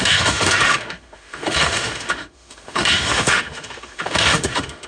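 IZh motorcycle's two-stroke engine being kick-started four times, about one kick every second and a half, each kick cranking it over without it firing. It fails to catch because there is a lot of water in its fuel.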